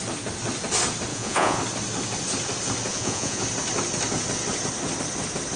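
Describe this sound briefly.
Home-built two-cylinder Stirling engine running steadily, its linkages and crank clattering, over the steady hiss of the gas burners heating its cylinders.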